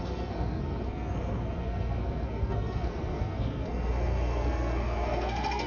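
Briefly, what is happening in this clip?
MARTA rapid-transit train on the tracks at a station platform.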